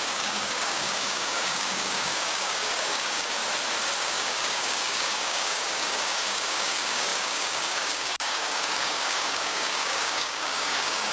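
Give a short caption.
Heavy rain falling on a flooded paved surface and a clay-tile roof, a dense, steady hiss of splashing drops.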